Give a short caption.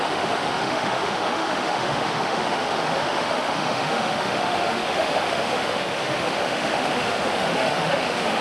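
Small mountain creek rushing and splashing over rocks, a steady loud rush of water.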